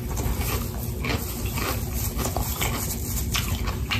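A person chewing a mouthful of raw fruit and vegetables, with faint, irregular crunches and mouth clicks.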